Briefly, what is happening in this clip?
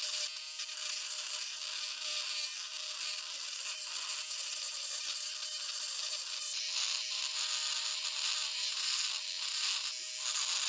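Handheld rotary tool with a small bit grinding rust off the steel pivot clip of an antique balance scale: a steady motor whine under a loud scratchy hiss of the bit on metal.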